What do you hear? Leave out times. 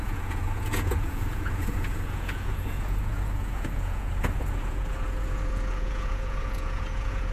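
Engine and road noise of a vehicle driving slowly, heard from inside its cab as a steady low rumble.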